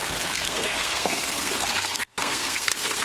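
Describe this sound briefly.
Dragon boat paddling at speed: a steady hiss of water splashing and rushing along the hull, with irregular knocks from the paddle strokes.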